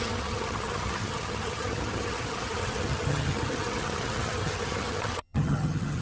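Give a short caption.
Honeybees buzzing steadily in flight around a busy hive entrance, the sign of an active colony foraging.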